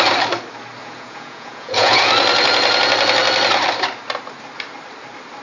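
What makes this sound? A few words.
sewing machine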